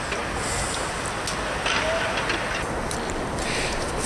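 Steady outdoor city background noise with a few faint clicks and a brief faint chirp about halfway through.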